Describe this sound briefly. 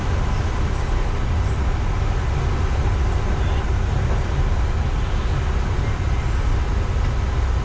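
Steady cabin drone of a coach driving at highway speed: engine and road noise with a heavy low rumble.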